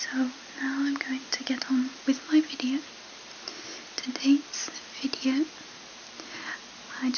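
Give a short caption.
A woman speaking softly, close to the microphone, in short phrases with brief pauses.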